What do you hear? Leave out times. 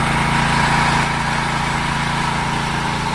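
15 hp gasoline engine running steadily at working speed, driving a grain auger that is conveying sorghum, with the hiss of grain rushing through the tube and pouring out.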